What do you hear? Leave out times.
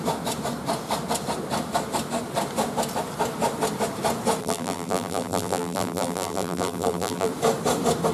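Small narrow-gauge steam tank locomotive working a short goods train, its exhaust beating in quick, even chuffs. The chuffs grow louder as the train passes.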